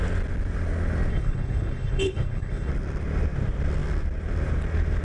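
Wind rushing over the microphone and a TVS Ntorq 125 scooter's engine running while riding at speed, with a short beep about two seconds in.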